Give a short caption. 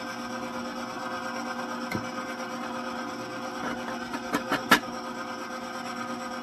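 KitchenAid stand mixer running steadily, its motor humming as the beater mixes cookie dough.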